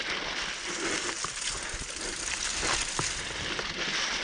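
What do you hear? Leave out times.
Mountain bike riding downhill over a leaf-covered dirt trail: steady tyre noise on leaves and dirt.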